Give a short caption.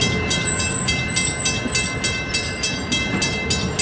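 Amtrak passenger coaches rolling past, their wheels clicking rhythmically over the rail joints.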